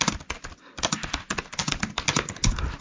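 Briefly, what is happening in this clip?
Typing on a Mobility Labs Mac-style membrane keyboard with low-profile keys: fast runs of light key clicks with short pauses between them, and now and then a deeper thud.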